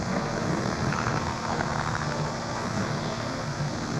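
Propeller racing plane's engine running: a steady, rough drone.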